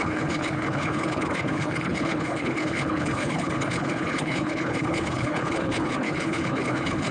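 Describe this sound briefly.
Boat's outboard motor idling steadily.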